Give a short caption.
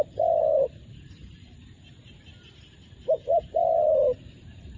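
Spotted doves cooing over and over: low, soft coos in short runs of a few notes, with brief pauses between the phrases.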